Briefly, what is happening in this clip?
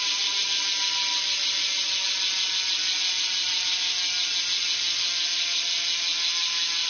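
Animal Javelin BMX cassette rear hub freewheeling as the wheel coasts. Its pawls click over the ratchet ring so fast that they blend into a steady buzz, which slowly drops in pitch and level as the wheel winds down.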